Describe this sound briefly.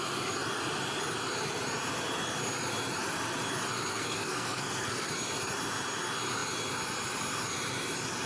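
Aircraft turbine engine running on the apron near a parked turboprop airliner: a loud, steady rushing noise with a thin, high, steady whine over it.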